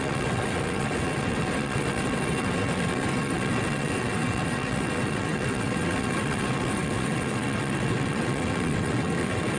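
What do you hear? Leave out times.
Helicopter engine and rotor running steadily, heard from inside the cabin.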